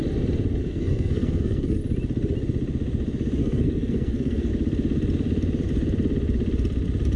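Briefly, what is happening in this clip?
KTM dirt bike's engine running as it is ridden slowly between lanes of traffic.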